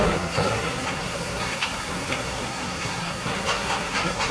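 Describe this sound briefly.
Heavy tipper truck's engine running steadily.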